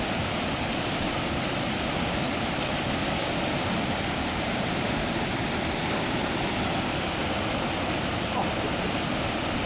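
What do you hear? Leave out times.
Whitewater rapids rushing in a steady, even roar of churning water.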